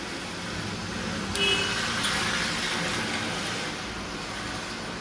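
A road vehicle passing by: a broad rumble that swells and fades over a few seconds, with a short horn toot about one and a half seconds in.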